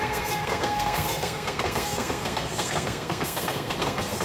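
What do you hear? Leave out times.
JR Freight EF210 'Momotaro' electric locomotive approaching and passing.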